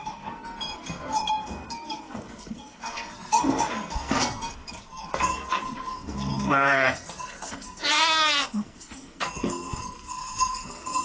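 Goats bleating twice, loudly, about six and seven and a half seconds in, over the steady ringing of livestock bells, with scattered knocks and clicks.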